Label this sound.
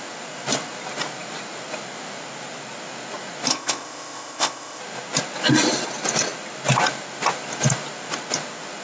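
mouse clicks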